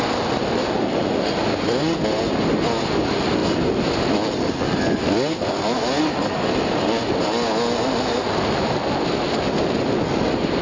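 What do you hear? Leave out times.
1998 Kawasaki KX250's two-stroke single-cylinder engine being ridden hard, heard from on the bike, its pitch rising and falling again and again as the throttle is opened and closed over the track.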